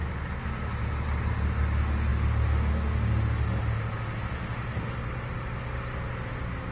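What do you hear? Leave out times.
Nisseki HTR146 small rotary snowplow at work: its engine runs with a steady low drone under load while the rotary blower throws snow out of the chute with a rushing noise.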